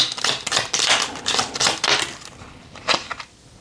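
A tarot deck being shuffled by hand: a quick run of card-edge clicks and flutters for about two seconds. It trails off, with one more click about three seconds in.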